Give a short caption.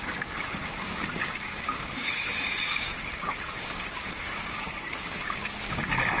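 Scuba divers' exhaled bubbles gurgling underwater, heard through a camera housing.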